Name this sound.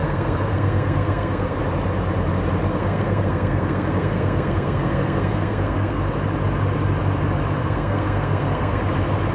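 diesel locomotive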